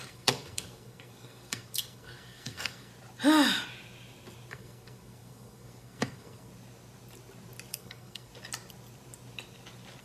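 Metal fork clicking and scraping against a glass platter while picking meat off a roasted turkey leg, in scattered taps. A short rising-then-falling voiced "mm" sounds once about three seconds in.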